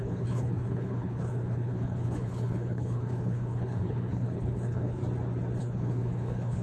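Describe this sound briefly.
A steady low mechanical hum that holds level and pitch throughout.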